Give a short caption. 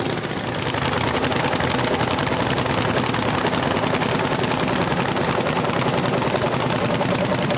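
Landini L55 hot-bulb tractor's single-cylinder two-stroke engine working hard under full load while pulling a plough. Its exhaust is a loud, fast, even string of sharp beats. The tone changes suddenly a few times.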